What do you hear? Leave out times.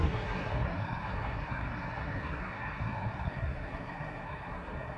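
Eurofighter Typhoon twin EJ200 jet engines on landing. A falling whine comes first.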